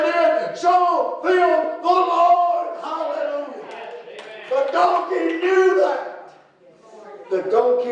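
Speech only: a man preaching in a loud, drawn-out voice, words not made out, dropping away briefly near the end.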